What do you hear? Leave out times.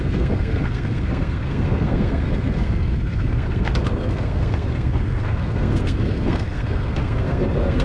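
Wind buffeting the microphone on an open boat at sea: a steady, heavy low rumble, with a few faint clicks and knocks scattered through.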